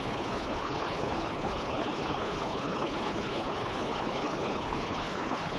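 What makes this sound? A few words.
rushing noise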